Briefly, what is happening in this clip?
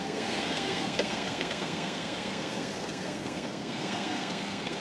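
Industrial single-needle lockstitch sewing machine running as it topstitches fabric.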